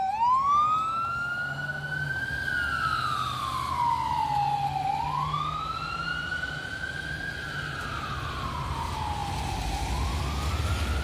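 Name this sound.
ambulance siren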